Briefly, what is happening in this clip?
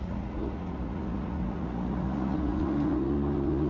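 BMW M car's engine and exhaust heard from inside the cabin, accelerating hard through the gears: the revs climb and fall back at each shift, several times over.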